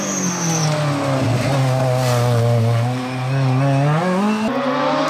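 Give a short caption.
Hillclimb racing cars, a closed GT car and open sports prototypes, accelerating uphill in succession, their engines revving up and dropping back through gear changes.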